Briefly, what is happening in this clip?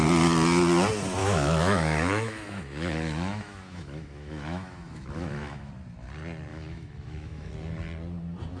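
Two-stroke motocross bike engine revving hard and dropping back again and again as it is ridden round the track.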